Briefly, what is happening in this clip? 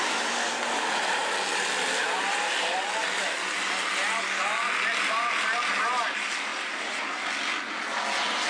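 A pack of dirt-track hobby stock race cars lapping at racing speed, several engines running together, their pitch rising and falling as they power through the turns and down the straights.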